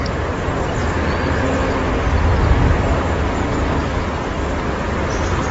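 Steady outdoor ambience: an even hiss over a low rumble that swells briefly about halfway through, with a few faint, short high chirps scattered across it.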